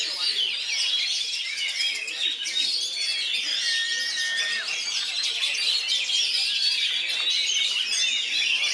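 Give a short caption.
Caged songbirds, oriental magpie-robins (kacer) among them, singing at once in a dense, unbroken chorus of rapid whistles, trills and chirps, high-pitched and without pause.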